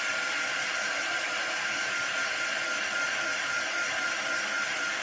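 Handheld craft heat tool (embossing heat gun) running steadily: a fan's rushing air with a steady high whine, drying freshly stamped ink on a journal page.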